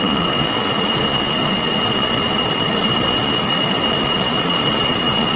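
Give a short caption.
Metal lathe running steadily, its spindle turning the workpiece with a boring bar held in the bore. A steady high whine sits over the even machine noise.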